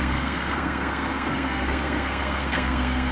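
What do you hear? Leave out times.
Komatsu PC130 hydraulic excavator's diesel engine idling steadily.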